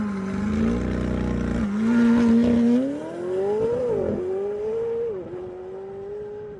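McLaren 720S twin-turbocharged 4.0-litre V8 accelerating hard away. The revs climb and drop back at gear changes, about four and five and a half seconds in, then the sound fades as the car pulls into the distance.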